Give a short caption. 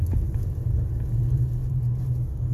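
Low, steady rumble of a car driving slowly over a snow-covered road, heard from inside the cabin, with scattered light knocks from the ride.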